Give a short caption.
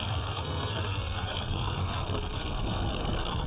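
Large hailstones and rain falling hard on a concrete driveway and lawn, a loud, dense noise that goes on without a break, heard through a security camera's microphone.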